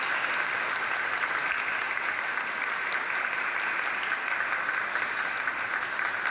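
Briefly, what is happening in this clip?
Congregation applauding.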